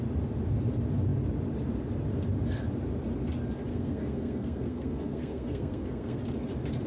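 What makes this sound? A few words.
train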